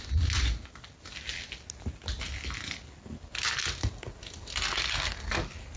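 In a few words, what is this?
footsteps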